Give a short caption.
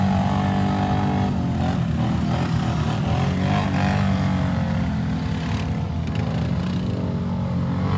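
Ford Maverick's 2.0-litre EcoBoost four-cylinder engine running under load. The revs climb several times.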